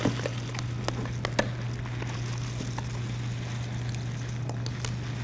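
Scattered light clicks and rustles of dry rice being scooped out of a plastic bag, over a steady low hum.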